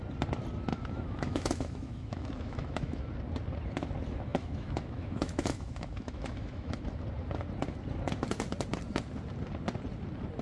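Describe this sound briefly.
Aerial fireworks display: a continuous low rumble of bursting shells, dense with sharp cracks.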